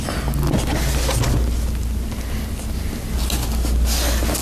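Cardboard box being handled and turned on a tabletop, with soft scrapes and a few short knocks, over a low steady hum.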